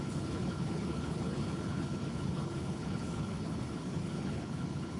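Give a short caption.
Steady cabin noise of a Boeing 777-200 in flight, heard from a window seat over the wing: a deep engine and airflow rumble with hiss, and a thin steady whine above it. The engines are GE90 turbofans.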